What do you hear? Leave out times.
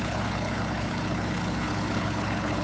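Light aircraft's piston engine and propeller running at a steady, unchanging drone, heard from inside the cabin.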